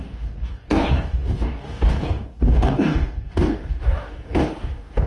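A series of loud thumps and knocks about once a second from a person running, lunging and slapping a balloon to keep it in the air.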